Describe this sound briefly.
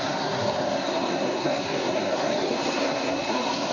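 Jet engine of a radio-controlled MiG-15 (Lim-1) model running while the model taxis. It makes a steady loud rush with a thin high whine that rises and falls several times.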